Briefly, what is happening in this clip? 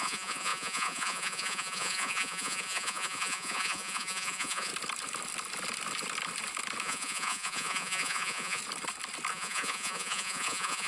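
Wood fire crackling on a fireplace grate: a steady stream of small pops and snaps, thin and bright, with little low rumble.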